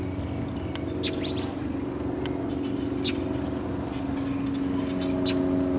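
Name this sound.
birds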